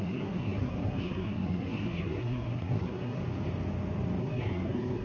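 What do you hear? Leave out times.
Steady, low marine diesel engine drone with a constant hum.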